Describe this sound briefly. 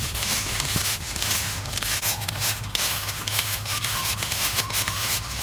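Handheld julienne peelers rasping through raw peeled sweet potatoes, several at once, in quick, irregular repeated strokes.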